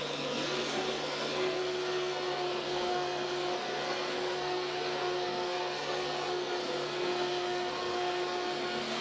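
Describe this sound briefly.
Disc-type ATC CNC router running: its high-speed spindle gives a steady whine over a continuous mechanical hum.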